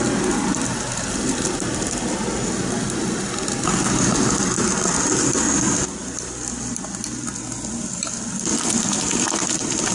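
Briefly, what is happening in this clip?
Small fork and tiny mesh strainer clicking and scraping against a miniature saucepan as macaroni is tipped into white sauce and stirred, over a faint crackling haze. The clicks come irregularly, many in a row.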